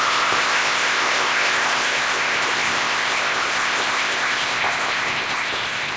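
Audience applauding, loud and steady, tapering off near the end.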